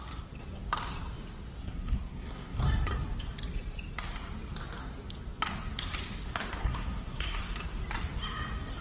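Badminton doubles rally: sharp racket strikes on the shuttlecock about once a second, with short squeaks of court shoes on the floor, over a low crowd murmur.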